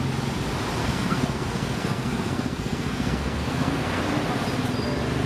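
Dense traffic of many small motorcycle and scooter engines running steadily, with cars mixed in, as the crowd moves across a railway level crossing once the barrier is up.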